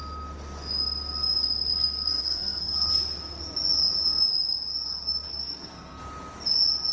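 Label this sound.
dragged jig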